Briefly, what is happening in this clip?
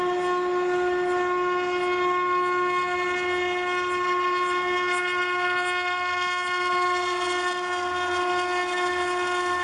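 Train horn sounding one long, steady blast as an express train approaches at speed.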